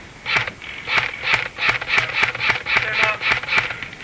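Airsoft gun firing a string of about eleven single shots, sharp cracks coming slightly faster toward the end, about three a second.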